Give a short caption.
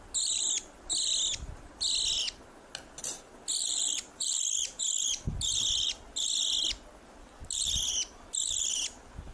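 Budgerigar chicks begging while being hand-fed from a spoon.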